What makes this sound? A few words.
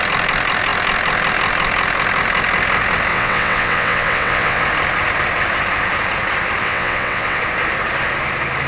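diesel engine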